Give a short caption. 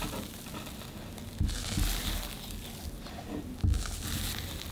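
Spatula folding thick sponge-cake batter in a glass bowl: soft wet squelching and scraping.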